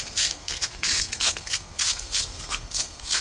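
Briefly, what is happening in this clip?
Close crunching from a whitetail deer at a trail camera.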